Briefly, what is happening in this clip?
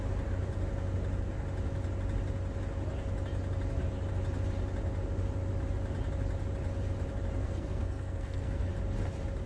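Volvo B7TL double-decker bus's diesel engine and driveline heard from inside the cabin while under way, with the hoover-like whine climbing slowly in pitch over a low rumble.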